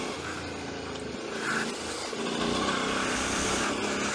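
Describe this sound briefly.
Motorcycle engine running at low speed on a rough dirt trail, its pitch rising and falling with the throttle. Irregular knocks and rattles from the bike run through it.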